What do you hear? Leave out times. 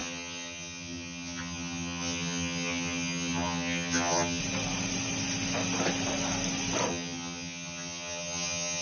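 Raw animal lungs being handled and rinsed by hand in a plastic basin of water: scattered wet splashes and squelches over a steady low machine hum.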